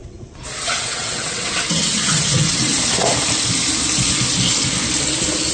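Kitchen faucet running into a saucepan of small potatoes in a stainless steel sink, a steady splashing rinse that starts about half a second in. A light knock of the pot comes partway through.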